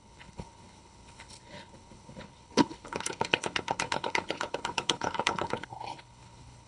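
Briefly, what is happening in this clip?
A spoon stirring protein shake powder in a glass mug.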